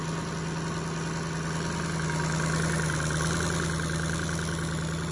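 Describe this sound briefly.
2006 International VT365 6.0-litre V8 turbo-diesel engine idling steadily.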